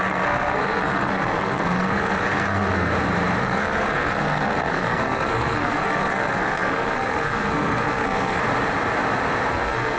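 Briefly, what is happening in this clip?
Freight train of autorack cars rolling steadily past, a continuous clatter and rumble of steel wheels on the rail.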